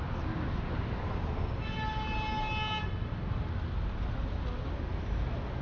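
A vehicle horn sounds one steady toot, a little over a second long, about one and a half seconds in, over continuous city street noise.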